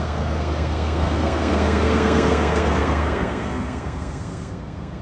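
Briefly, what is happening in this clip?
GWR Class 43 HST power car with its MTU diesel engine running into the platform at low speed, a steady low engine hum growing louder as it draws alongside.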